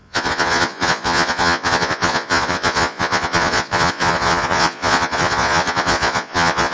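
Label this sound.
rifle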